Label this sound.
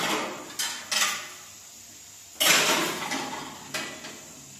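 knocking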